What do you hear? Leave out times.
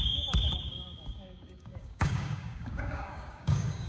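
A volleyball being struck and played in an echoing gym.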